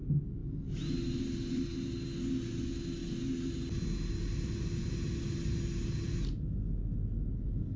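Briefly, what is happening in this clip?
A wood lathe spins a grey alder vase with a steady low rumble while a drill-driven sanding disc is pressed against it. The drill's steady whine and the sanding hiss come in three stretches.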